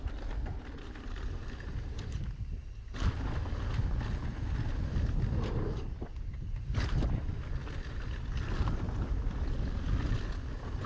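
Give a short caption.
Mountain bike descending a loose dirt downhill trail at speed: wind buffeting the action camera's microphone in a steady low rumble, with tyres crunching over dirt and stones and sharp knocks and rattles from the bike over bumps.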